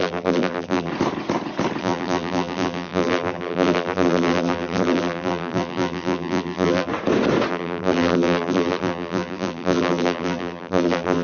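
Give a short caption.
A 239-shot 1.3G fireworks compound cake firing a rapid, dense barrage of launches and bursts.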